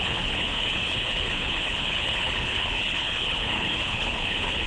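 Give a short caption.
Freight train of covered wagons behind a class 380 electric locomotive rolling past at close range.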